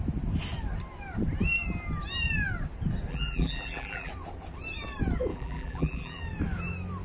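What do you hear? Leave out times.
A recording of kittens mewing over and over, played back to tease a house cat.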